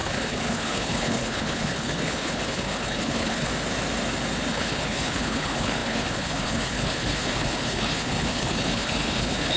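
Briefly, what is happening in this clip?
ACE Rhino 110C pick-and-carry crane's diesel engine running steadily while it lowers a heavy machine on its hook.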